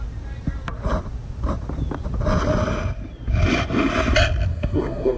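A large dog barking: a few short barks, then two longer, loud outbursts about two and three seconds in. Wind rumbles on the microphone throughout.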